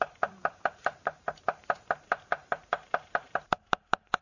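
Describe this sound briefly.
A kitchen knife chopping on a wooden cutting board.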